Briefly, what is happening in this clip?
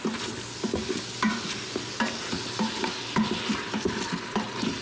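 Bone-in beef pieces with onion and spice masala sizzling as they fry in an Instant Pot's stainless steel inner pot, stirred with a spoon that clicks and scrapes against the pot over and over. The meat is being browned (bhuna) to drive off its raw smell.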